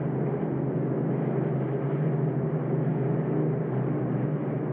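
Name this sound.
propeller aircraft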